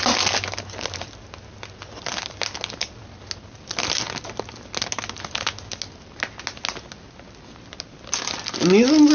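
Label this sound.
plastic bag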